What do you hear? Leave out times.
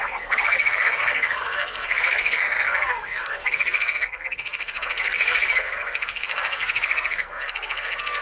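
A chorus of green water frogs croaking, many calling at once.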